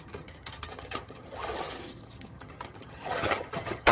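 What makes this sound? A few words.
wood stove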